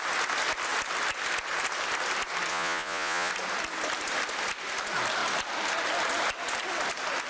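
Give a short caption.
A large audience clapping.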